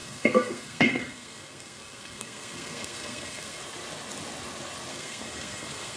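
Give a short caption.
Sweet corn and carrots sizzling in an aluminium cooking pot while a wooden spoon stirs them, knocking and scraping against the pot in a run of clacks with a metallic ring. A few louder clanks of the metal pot lid.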